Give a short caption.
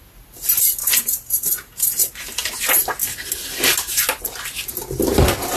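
Paper and card being handled and folded, with rustles coming and going and a couple of soft thumps, and the light clink of metal bangles on the wrist.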